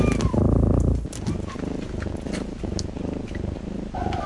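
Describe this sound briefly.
Kitten purring.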